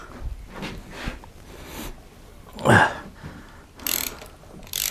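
Ratchet spanner clicking faintly in short bursts as the last spark plug is undone from a Reliant 700cc engine, with one brief louder sound about three seconds in.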